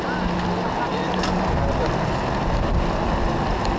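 Mountain bikes rolling on asphalt in a group: a steady low rush of wind and tyre noise on the bike-mounted camera's microphone.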